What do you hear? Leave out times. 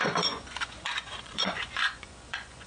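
Hard plastic and metal parts clicking and clattering on a wooden workbench as a fog light housing, its clear plastic lens and a screwdriver are handled and set down, with about eight separate sharp knocks.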